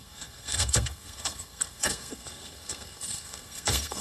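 Metal radio bracket being handled and pushed in the dashboard opening: a few sharp clicks and knocks, with duller thumps about a second in and near the end.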